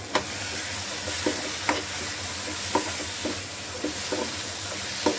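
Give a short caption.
Paneer, onion and tomato mixture sizzling in a frying pan, with a steel spoon scraping and clinking against the pan as it is stirred.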